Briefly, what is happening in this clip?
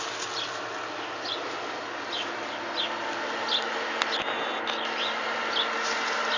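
A small bird chirping in the garden.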